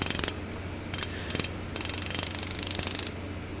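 Small body chasing hammer tapping rapidly on a thin stainless steel cone held over an anvil horn, in quick runs of light strikes with short pauses, shrinking the metal to close up the cone's seam ends.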